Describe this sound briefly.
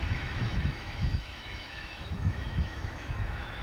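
Class 37 diesel locomotive and its coaches moving away round a curve: the English Electric V12 diesel engine gives a low rumble, with high-pitched wheel squeal on the curve coming and going.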